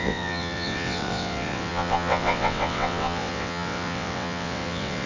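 A chicken clucking: a drawn-out, slightly falling note, then a quick run of short clucks about one and a half seconds in.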